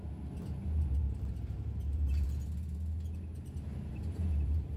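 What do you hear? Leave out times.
Irisbus Citelis Line city bus with a Voith automatic gearbox, heard from on board: a steady low drivetrain rumble.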